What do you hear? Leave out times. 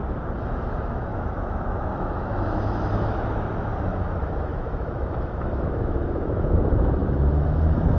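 Road traffic.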